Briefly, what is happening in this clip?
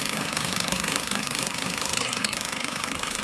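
Toro Snowmaster 724 QXE snowblower running under load as its auger chews through deep, heavy, refrozen snow.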